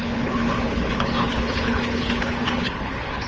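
Gas station fuel dispenser humming steadily, then stopping about three seconds in, with a few light clicks as the nozzle is handled and hung back, over a low rumble.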